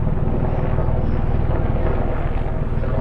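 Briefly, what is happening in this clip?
Loud, steady engine and rotor drone of an aircraft, a dense low rumble with a constant hum over it.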